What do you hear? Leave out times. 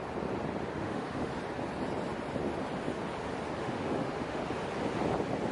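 Steady rushing of wind and water wash from a moving canal tour boat, with no clear engine note.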